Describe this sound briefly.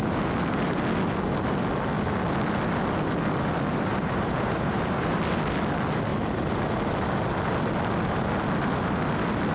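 Motorcycle riding at a steady pace: the engine runs continuously under a constant rush of wind on the microphone.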